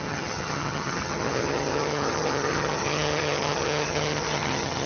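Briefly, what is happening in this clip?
Winged sprint cars' V8 engines running hard together in a pack on a dirt oval, a loud, steady blend of several engines with pitches rising and falling.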